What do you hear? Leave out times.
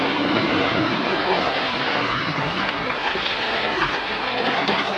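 Outboard motor running steadily at speed.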